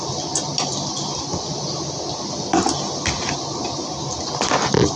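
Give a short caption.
Metal spoon clinking and scraping against a bowl during eating, in irregular taps with a few louder knocks.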